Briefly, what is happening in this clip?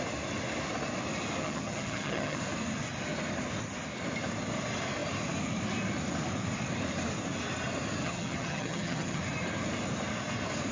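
Intermodal freight cars, flatcars carrying highway trailers and double-stack container cars, rolling steadily past: a continuous, even rumble of steel wheels on rail.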